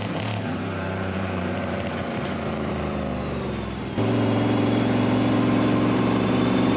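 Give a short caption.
The LS3 V8 of an LS-swapped 1957 Chevy Bel Air doing wide-open-throttle pulls on a chassis dyno, its note climbing steadily through the revs.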